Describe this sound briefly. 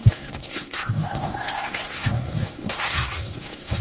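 Hands digging into and crumbling dry sand-cement mix with small stones: gritty crunching and grains pouring through the fingers, in uneven bursts.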